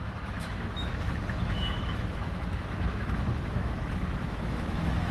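Steady roadside street noise with a low rumble of passing traffic, with no clear single event.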